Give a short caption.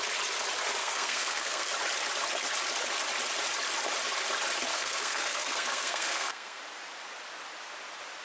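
Small mountain creek cascading over mossy boulders.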